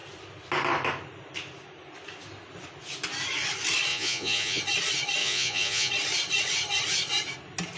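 Wire whisk scraping and rattling against a frying pan as it beats a thick milk and milk-powder mixture. A short clatter about a second in, then a few seconds of steady, rapid whisking strokes that stop near the end.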